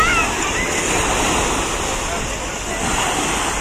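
Small sea waves washing in shallow water at the shore, a steady surf noise with wind on the microphone. A brief high-pitched voice calls out just after the start.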